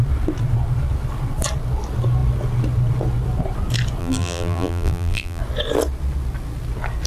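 Close-miked slurping and chewing of instant noodles in soup, with many short wet mouth clicks, over a steady low hum.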